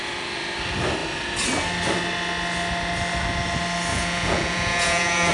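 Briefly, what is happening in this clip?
Hydraulic press running in a sheet-metal shop, deep-drawing galvanized steel trays.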